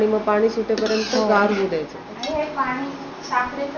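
A woman talking, with a metal ladle clinking and scraping against a large metal kadai of cooked chana dal.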